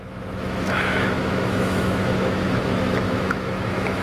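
A steady mechanical hum with a low tone, and near the end a light metallic tap of a hammer on a punch, staking the clutch nut.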